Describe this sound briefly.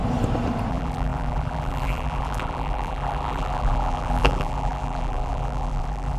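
Steady low outdoor background rumble, with a few light clicks and taps from the plastic pool test kit being handled.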